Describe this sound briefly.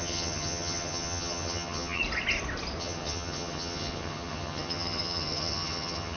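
High-pitched insect trilling over low outdoor background noise, some stretches steady and others broken into short rapid pulses.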